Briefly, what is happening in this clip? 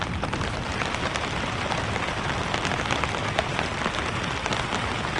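Heavy rain falling steadily on a tarp.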